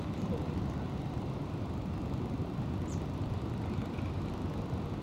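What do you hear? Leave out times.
Steady low outdoor background noise with no distinct events.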